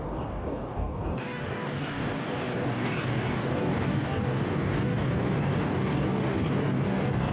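Low traffic rumble, then from about a second in, skateboard wheels rolling over stone paving in a steady rumble that builds a little toward the end.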